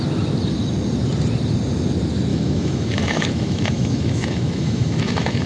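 Steady low outdoor rumble with no clear source, broken by a few faint clicks and one sharper tick near the end.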